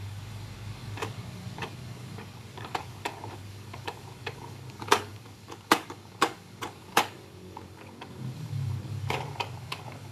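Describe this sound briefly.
Irregular hard plastic clicks and knocks from a baby walker's toy tray being played with by hand, as its spinner is turned and its pop-up toys are pressed.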